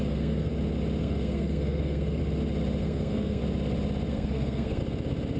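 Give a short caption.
Turbocharged VW Beetle drag car's engine running at idle, heard from inside the caged cockpit.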